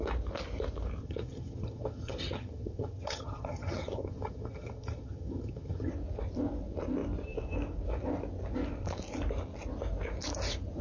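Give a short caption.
Close-miked mouth sounds of eating braised pork belly and rice with fried garlic.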